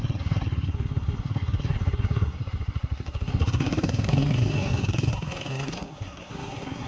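Small Honda motorcycle engine running while riding, with a fast, even exhaust pulse. It eases off and gets quieter about five seconds in.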